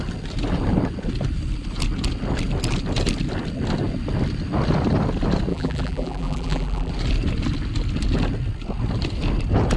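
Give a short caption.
Wind buffeting the microphone of a camera on a moving bicycle, with rattling and knocking from the bike and its tyres over the bumpy dirt forest trail.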